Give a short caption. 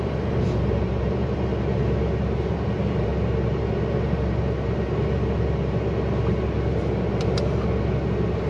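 Steady cockpit noise of a Pilatus PC-24 at ground idle: the running left engine and the cabin air system hum evenly, heard from inside the cockpit.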